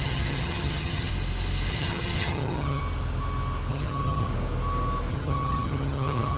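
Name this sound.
wheel loader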